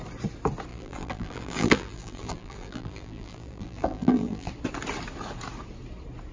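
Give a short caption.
Cardboard shipping box being opened by hand: flaps folded back and the lid lifted off, with scattered knocks and rustles.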